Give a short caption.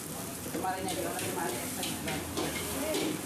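Egg fried rice sizzling in a steel wok while a metal ladle stirs and scrapes it, with irregular clinks of the ladle against the wok over a steady frying hiss.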